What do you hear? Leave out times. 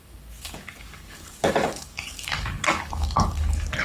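A spatula stirring wet, soapy slime thick with foam beads and plastic beads in a bowl: irregular squelching and crunchy crackling, some strokes louder than others. The slime is forming as the borax activator is stirred through the soapy water.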